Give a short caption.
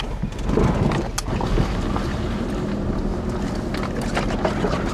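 Four-wheel-drive vehicle's engine running at low speed, heard from inside the cab, as it crawls over a rough dirt trail. The body rattles and knocks over the bumps.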